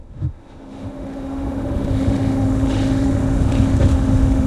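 A steady engine drone holding one pitch, growing louder over the first two seconds, with a low rumble underneath and a single knock about half a second in.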